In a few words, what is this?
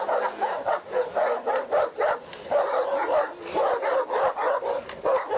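dog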